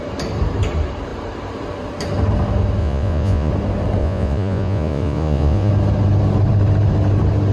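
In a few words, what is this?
machine hum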